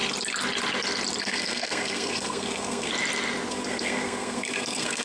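Hot milk poured from a jug into a glass cup: a faint trickling splash, with a few light clicks near the end.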